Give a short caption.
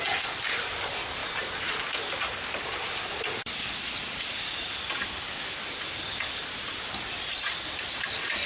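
Steady high-pitched drone of insects, with scattered sharp clicks and knocks at irregular intervals.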